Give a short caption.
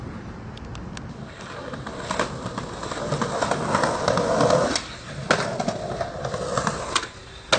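Skateboard wheels rolling over rough concrete, with sharp clacks of the board. The rolling noise starts and stops abruptly several times where separate takes are cut together.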